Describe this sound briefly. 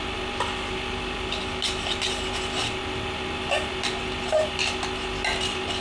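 A spatula scraping and knocking inside an open tin of condensed milk to get the last thick milk out.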